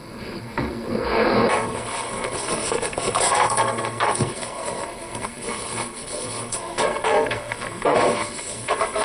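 Bamboo matchstick roll shade handled while new cord is pulled through it: irregular light clicks and rattles of the sticks with rustling of the string, the sharpest clicks about three and seven and a half seconds in.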